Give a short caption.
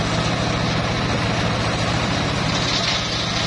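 Homemade engine-driven circular saw ripping a hardwood log.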